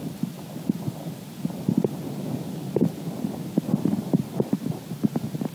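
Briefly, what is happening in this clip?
Wind gusting against a phone's microphone.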